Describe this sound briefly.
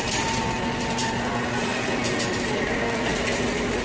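Large store's ambience: a steady low hum with scattered light clicks and rustles.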